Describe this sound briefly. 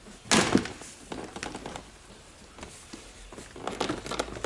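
Plastic retaining clips of a car's door trim panel popping out of the door one after another as the panel is pulled off: about six loud sharp snaps spread through the time, with smaller plastic knocks between.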